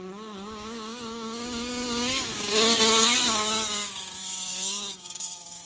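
Losi 5T gas RC truck's two-stroke engine buzzing at high revs as the truck drives in close, its pitch creeping up, loudest as it passes about two and a half to three and a half seconds in, then fading as it drives away.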